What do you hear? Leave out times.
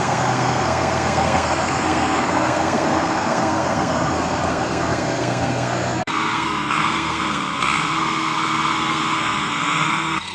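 Tractor-driven wheat straw chopper (bhusa reaper) running loudly behind a Massey Ferguson diesel tractor, chopping stubble into chaff.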